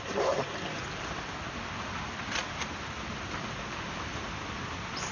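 Heavy rain pouring down as a steady, even hiss, with a few brief clicks.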